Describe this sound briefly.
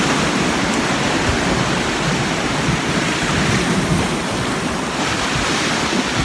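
Steady wash of sea surf, with wind buffeting the microphone.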